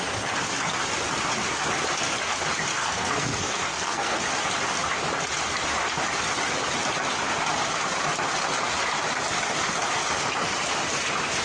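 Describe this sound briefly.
Heavy hail and rain pelting down on wet pavement.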